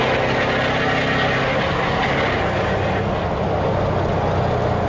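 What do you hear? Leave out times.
Scania V8 truck engine running while driving, heard from inside the cab as a loud, steady rumble whose pitch shifts up and down several times.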